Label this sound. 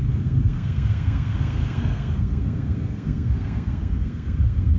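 tinder blowing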